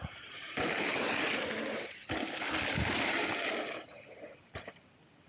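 Rolling noise of a mountain bike's tyres on a dusty dirt trail, mixed with wind rush, in two stretches of one to two seconds with a brief break between them.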